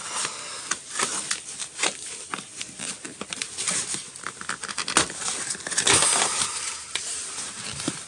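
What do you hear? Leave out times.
Impact gun with a 14 mm socket on a Toyota Tundra seat-rail bolt. Scattered quiet clicks and handling come first.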